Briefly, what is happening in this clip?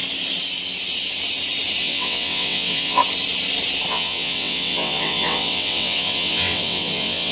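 Steady hiss from a steel wok of red chili sauce cooking over a gas burner, with a few faint clicks.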